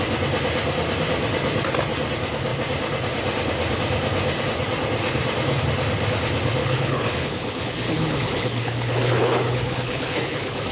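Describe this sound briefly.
Steady mechanical drone of a machine running in the workshop.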